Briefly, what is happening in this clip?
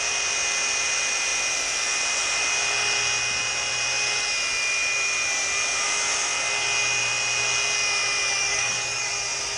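Handheld electric rotary polisher with a foam pad, running steadily against window glass as it polishes off stains.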